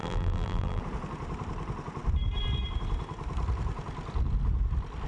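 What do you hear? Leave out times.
Suzuki Raider 150 single-cylinder engine breathing through a 28 mm flat-slide carburettor, the throttle opened and closed in several surges while the bike rolls slowly. It picks up and holds steady without bogging.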